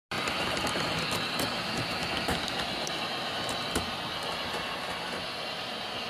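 Roco H0-scale TEE Edelweiss RAm diesel railcar model running along the track: steady rolling and motor noise with light clicks of wheels over rail joints and two sharper clicks a second and a half apart, easing off slightly as the train moves away. The sound cuts out for a split second just after the start.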